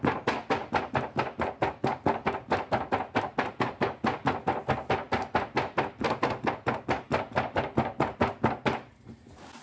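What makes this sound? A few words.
cardboard box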